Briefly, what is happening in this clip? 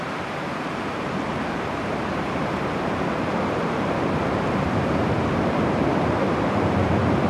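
Steady rush of flowing river water, loud and even.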